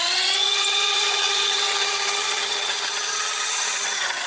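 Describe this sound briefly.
Radio-controlled model Learjet 45's ducted-fan motor whining as the jet taxis.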